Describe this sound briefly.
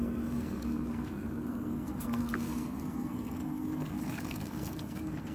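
Steady low hum of a fishing boat's engine running, with faint rustles and taps as a net is hauled in by hand.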